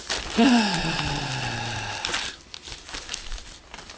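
Crinkling and rustling of vintage paper and plastic chip bags being handled. About half a second in, a low hum slides down in pitch for about a second and a half. The rustle dies away after about two and a half seconds, leaving a few faint ticks.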